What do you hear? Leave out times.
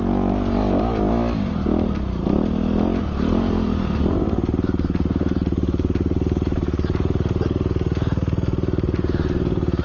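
Dirt bike engine, heard from the rider's own bike while riding a trail.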